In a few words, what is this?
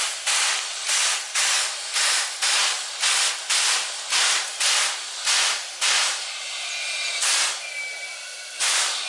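steam locomotive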